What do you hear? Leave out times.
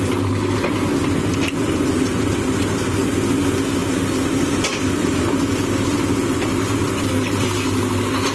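Diesel engine of a Manitou TLB 844S backhoe loader running steadily while the backhoe arm works.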